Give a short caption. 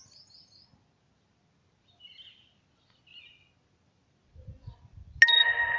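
Parakeets calling: a few faint, short, high chirps.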